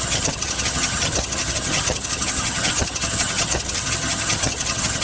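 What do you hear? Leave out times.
Ideal Model R single-cylinder, air-cooled hit-and-miss engine from the 1920s running on its stand.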